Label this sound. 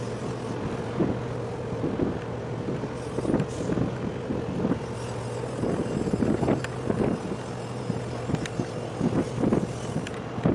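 engine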